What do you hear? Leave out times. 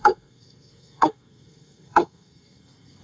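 Watercock calls.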